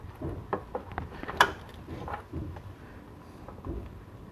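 Scattered light clicks and knocks of a clutch master cylinder and its fluid hose being handled and worked loose behind the brake booster. The sharpest click comes about one and a half seconds in, and the handling quiets in the last second or two.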